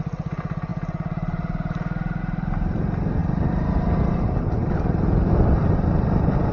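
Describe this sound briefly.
Motorcycle engine running as the bike rides off.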